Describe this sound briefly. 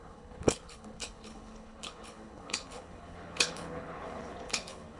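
Pruning shears cutting twigs and new shoots on a Chinese elm bonsai.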